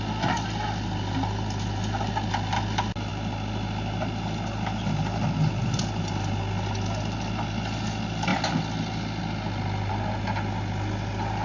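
Diesel engines of a backhoe loader and tractors running steadily, with scattered knocks and clunks from the digging and loading work.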